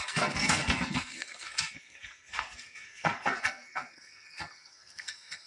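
Bullocks' hooves splashing irregularly as the pair hauls a cart through shallow water. A continuous rumbling noise fills the first second or so before the splashes take over.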